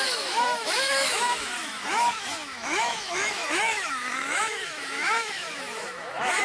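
Several radio-controlled off-road buggies racing. Their motors rev up and fall off again and again, in many overlapping rising and falling pitches, as they speed up and slow down over the jumps.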